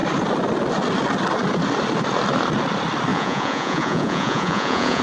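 Jet engines of a Boeing 787-9 Dreamliner airliner running on the runway, a steady, even rushing noise that holds at one level throughout.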